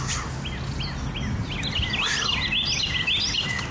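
Wild birds chirping over steady outdoor background noise: a few short high chirps at the start, then a quick run of repeated chirps in the middle. A few light clicks near the end.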